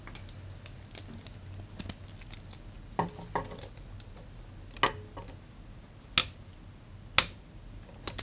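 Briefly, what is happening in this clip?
Sporadic light clicks and taps of hands and a small hand tool working at the plastic strap that holds the stator wire on a GY6 scooter engine, with several sharper clicks spread through the stretch.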